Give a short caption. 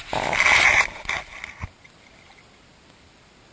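Kayak moving through still water, faint with light ticks and drips of paddling.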